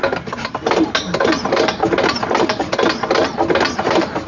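Small opposed-cylinder aircraft engine being turned over by hand at its wooden propeller, with the top spark plugs out: an even run of mechanical clicks, about three a second.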